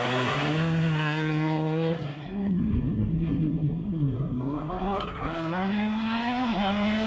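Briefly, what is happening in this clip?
Turbocharged four-cylinder rally cars at full throttle on a stage, one after another. The revs climb, hold and drop again through quick gear changes, with sudden cuts between cars.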